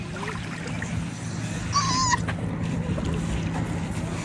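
Small waves lapping gently on a sandy shore. About two seconds in, a short high wavering call cuts through.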